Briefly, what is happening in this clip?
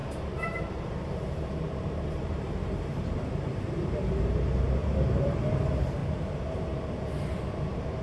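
Cabin sound of a New Flyer Xcelsior XD60 articulated bus under way: a steady low drivetrain hum.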